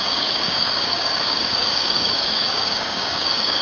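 Steady chorus of insects, several shrill high tones sounding together, one of them a rapid pulsing trill.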